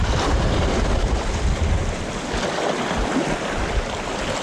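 Wind gusting on a chest-cam microphone, with sea waves washing against shore rocks.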